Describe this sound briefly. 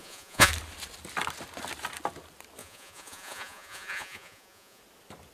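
Dry dead wood breaking.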